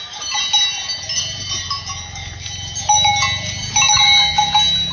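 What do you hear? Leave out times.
Several livestock bells on grazing goats clink and ring irregularly, overlapping one another.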